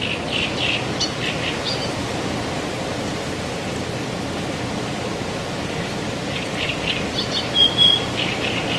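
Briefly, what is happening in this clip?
Steady outdoor background noise.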